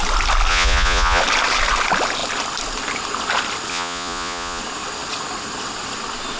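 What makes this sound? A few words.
water splashing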